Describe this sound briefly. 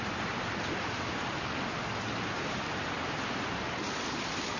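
A steady, even hiss of outdoor background noise.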